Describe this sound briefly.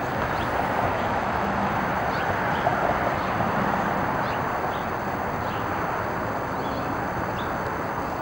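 Outdoor ambience: a steady background hiss with scattered faint bird chirps.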